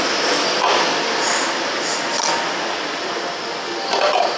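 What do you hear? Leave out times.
Handling noise.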